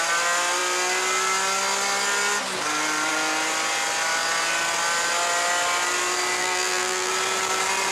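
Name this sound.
race car engine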